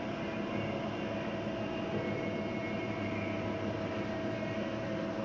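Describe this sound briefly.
Norton grinding machine running on a test: a steady machine hum with several fixed whining tones that hold level throughout.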